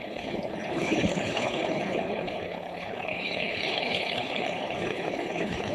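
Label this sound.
water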